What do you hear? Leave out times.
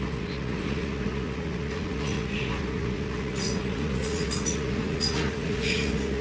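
A room appliance running with a steady hum and one held tone, with a few faint light clicks and rustles from animals moving about.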